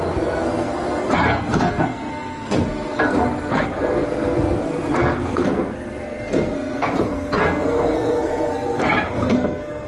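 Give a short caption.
40-ton hydraulic press running.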